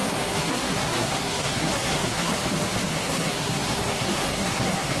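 CLC-AFG 2600B automatic folder gluer for corrugated boxes running: a steady mechanical rumble with a fine, rapid ticking from its feeder, belts and rollers.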